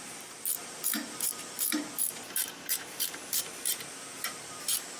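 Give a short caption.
Steel parts of an agitator being assembled by hand.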